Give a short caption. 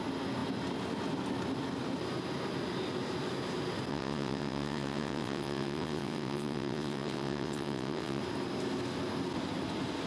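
Two-roll rubber mill running steadily and loudly, a constant mechanical drone as silicone compound is worked between its steel rolls.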